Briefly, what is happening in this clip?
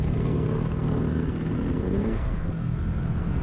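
Dirt bike engines running and being revved, the pitch climbing and dropping again and again as the throttle is worked.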